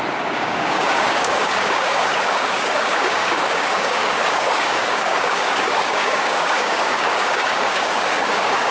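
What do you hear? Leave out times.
Rain-swollen stream rushing over stones and leaves, a steady noisy rush of water.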